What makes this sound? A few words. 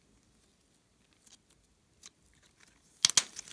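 plastic bag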